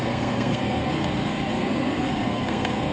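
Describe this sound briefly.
Okuma 2SP-150HM twin-spindle CNC turning center running, a steady machine hum with several steady tones as its spindle turns a part in the chuck.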